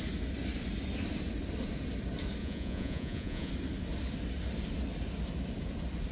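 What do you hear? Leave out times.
Freight train cars rolling past close by: a steady heavy rumble of covered hoppers and boxcars, with wheels clicking over the rail joints.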